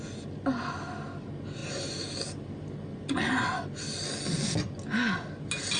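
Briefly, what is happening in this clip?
Close-up eating sounds: a fork clinking and scraping on a plate, with bursts of noodles being slurped and chewed.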